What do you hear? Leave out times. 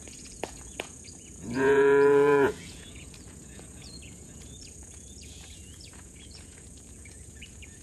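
Cattle mooing on and off: about five drawn-out moos.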